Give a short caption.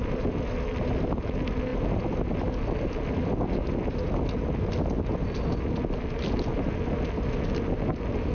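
Wind buffeting the microphone of a camera on a moving bicycle, a steady rushing noise with a low steady hum underneath and occasional faint ticks.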